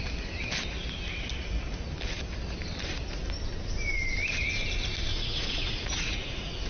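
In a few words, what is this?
songbird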